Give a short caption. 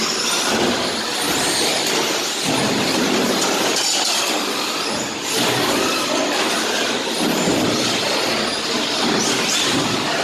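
Radio-controlled 2wd short course trucks racing on a polished concrete floor: electric motors whining and tyres squealing.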